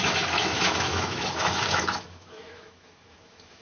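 Hot water poured from a stainless steel kettle, splashing onto tiles and running into a shower floor drain to rinse it; the pour stops suddenly about two seconds in.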